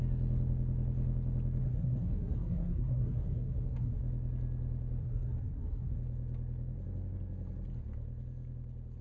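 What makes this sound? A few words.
boat engine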